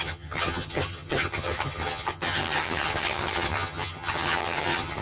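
Cardboard shipping box and sneaker box being handled and opened: scattered knocks and taps with rustling of cardboard between them.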